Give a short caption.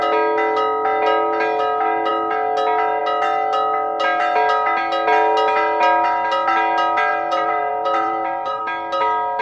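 Four church bells ringing a Maltese solemn peal (mota solenni), struck in rapid, continuous overlapping strokes.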